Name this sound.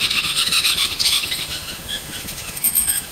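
songbird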